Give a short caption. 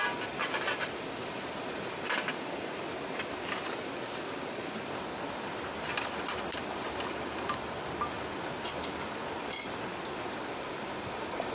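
Wood fire crackling under a mess tin.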